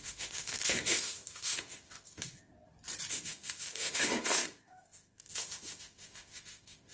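Dry onion skin being peeled off a whole onion with a small kitchen knife: quick, crackly tearing and rustling of papery skin in three stretches with short pauses between.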